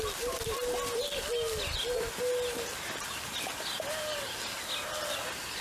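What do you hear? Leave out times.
Birds calling.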